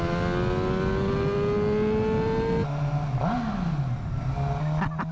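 Suzuki GSX-R600 inline-four engine accelerating under the rider. Its pitch climbs steadily for about three seconds, then drops sharply as it shifts up a gear, and it runs on at a steadier, lower pitch.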